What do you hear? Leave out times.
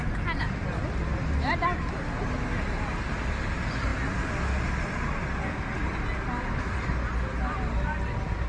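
Busy city street traffic: a steady low rumble of passing cars and buses, with scattered snatches of passers-by's voices.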